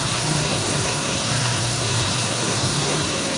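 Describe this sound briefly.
CNC vertical mill face-milling a 6061-T6 aluminium plate under flood coolant.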